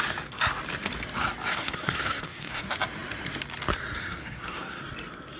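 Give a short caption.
Trading-card box packaging being handled and opened: irregular crinkling, scraping and tearing of cardboard and wrappers, with scattered clicks and taps.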